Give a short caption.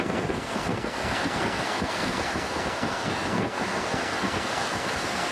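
Breaking surf, a steady rushing wash of waves, with wind buffeting the microphone.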